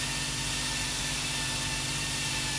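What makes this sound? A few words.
machinery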